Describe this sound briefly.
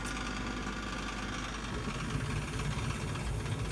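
2003 Carrier gas furnace running, its draft inducer motor making a loud, steady mechanical noise from worn bearings.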